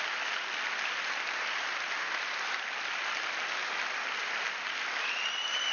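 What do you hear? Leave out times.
Concert hall audience applauding steadily after a wind band's performance.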